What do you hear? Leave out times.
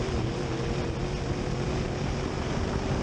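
Open-wheel dirt modified's V8 engine at racing speed, heard from inside the car.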